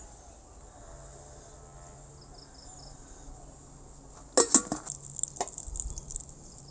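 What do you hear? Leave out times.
Sliced onions frying in oil in a small saucepan over a wood-fired rocket stove.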